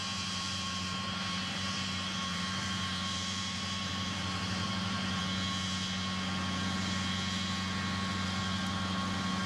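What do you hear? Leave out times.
A vehicle engine running steadily.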